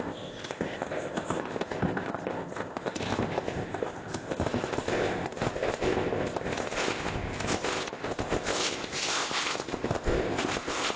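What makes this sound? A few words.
fireworks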